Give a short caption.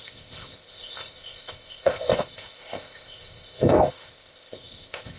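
A steady high drone of insects, with scattered sharp knocks and clatters as a wooden chopping board and a metal tray are handled.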